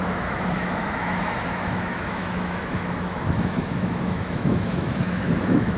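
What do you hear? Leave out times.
Passenger trains running on the line, chiefly a Northern Class 333 electric multiple unit passing through the station.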